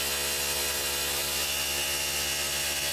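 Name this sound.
Tesla turbine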